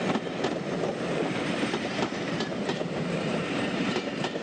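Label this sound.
steam train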